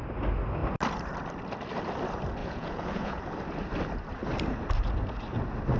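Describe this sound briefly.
Wind buffeting the microphone of an action camera mounted on a stand-up paddleboard, over water rushing and slapping against the board as it moves through the surf and rides a wave. Many short sharp splashes break through the steady rush.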